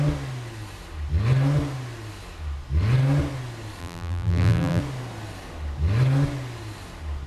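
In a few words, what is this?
car exhaust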